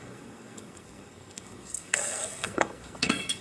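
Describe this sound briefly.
Small tools and parts being handled on a workbench.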